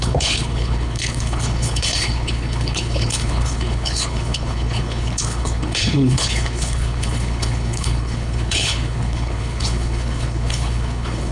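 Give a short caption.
Spoons clinking and scraping against plates.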